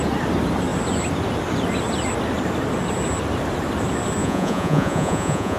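Steady outdoor background noise with a few faint chirps, and a short, very high-pitched tone that repeats about once a second.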